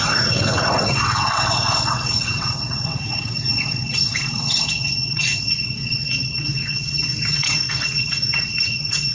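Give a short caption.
Insects calling in two steady high tones.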